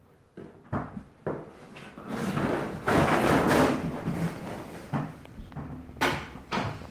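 A cat stuck in a bag scrambles across a tile floor and drags the bag along: rustling and scraping, loudest about two and a half to three and a half seconds in, with a few sharp knocks before and after.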